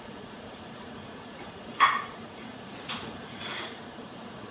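Kitchenware being handled at a counter: one sharp clack about two seconds in, then a couple of softer knocks.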